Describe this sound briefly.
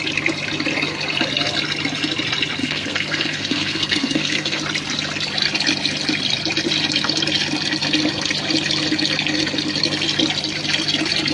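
Water running and trickling steadily, as in a recirculating PVC hydroponic tower, with a steady low hum underneath.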